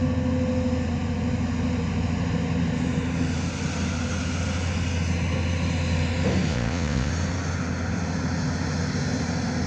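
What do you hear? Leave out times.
Hyundai long-reach excavator's diesel engine running at a steady pitch, a low hum with a steady higher tone over it.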